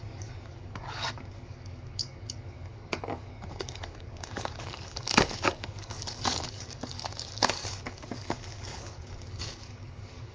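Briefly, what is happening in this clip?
Cardboard and plastic wrapping being handled as a sealed trading-card hobby box is opened and its wrapped inner boxes are taken out.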